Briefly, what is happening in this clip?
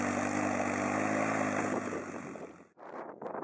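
Polaris RZR S side-by-side's engine running at a steady speed as it wades through a flooded dirt track, with water splashing and rushing around the wheels.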